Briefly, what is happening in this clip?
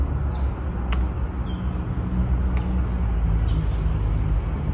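Outdoor ambience: a steady low rumble with a few faint, short high chirps and ticks.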